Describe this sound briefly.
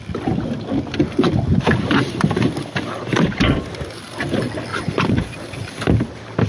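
Irregular knocks and bumps on a small fishing boat.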